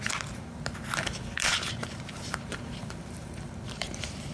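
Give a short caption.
Foil and plastic wrapping of a Kinder Joy egg crinkling and tearing in small, scattered crackles as it is peeled off by hand.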